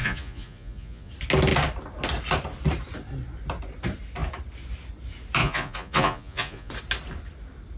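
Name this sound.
clicks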